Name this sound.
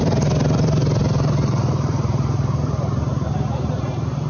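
motor vehicle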